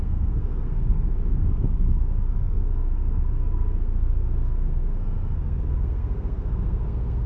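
Ford Bronco Wildtrak's 2.7-litre twin-turbo V6 and tyres on a dirt trail at a slow crawl, picked up on the hood: a steady low rumble with a faint thin whine on top.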